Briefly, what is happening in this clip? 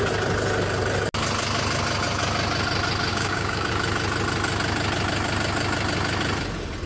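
Diesel tractor engine running steadily.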